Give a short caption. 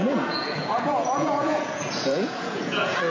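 Basketball being dribbled on a hardwood gym floor, with several voices of players and spectators calling out over it.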